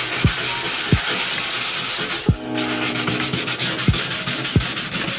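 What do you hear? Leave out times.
220-grit sandpaper rubbed back and forth by hand over a cured JB Weld epoxy patch in a bathtub, in quick repeated strokes, levelling the epoxy and taking off its high spots.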